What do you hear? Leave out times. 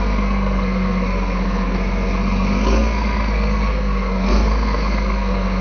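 Caterpillar D7R Series 2 bulldozer's Cat C9 diesel engine running steadily as the dozer tracks down off a trailer, with repeated loud clanks of the steel tracks on the deck.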